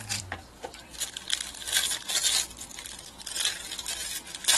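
Silvery foil wrapper of a trading-card pack being torn open and peeled off the cards, crinkling in a string of short crackles, the loudest near the end.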